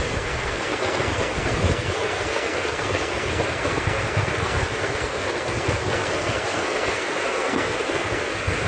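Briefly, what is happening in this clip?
Small shallow waves washing over a flat beach, water lapping and sloshing steadily.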